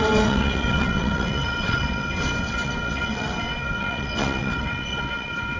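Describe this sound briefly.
Freight cars rolling slowly past, with steel wheels rumbling on the rails and thin, steady, high-pitched wheel squeal.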